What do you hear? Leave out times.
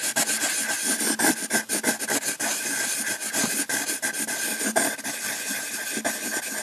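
HB graphite pencil scratching on paper as a drawing is sketched: a continuous rasp of quick strokes.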